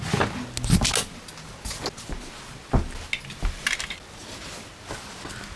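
Irregular knocks, clicks and thumps of someone entering a wooden cabin: the wooden door, steps on the plank floor and handling of the camera. The loudest knocks come about a second in, with another sharp one near the middle.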